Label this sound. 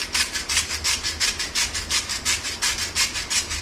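spice grinder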